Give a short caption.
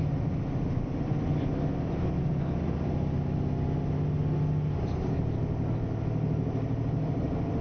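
Inside a MAN NL313F CNG city bus.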